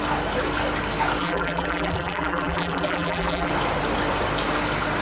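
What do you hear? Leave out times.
Water trickling steadily, with a faint steady hum under it.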